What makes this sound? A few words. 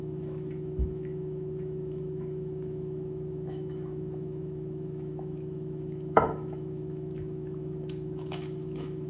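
chewing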